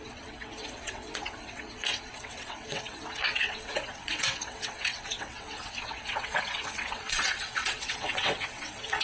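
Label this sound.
frying egg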